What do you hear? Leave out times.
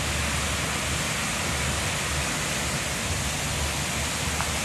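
Blue Hen Falls, a small woodland waterfall: a steady rush of falling water that grows gradually louder.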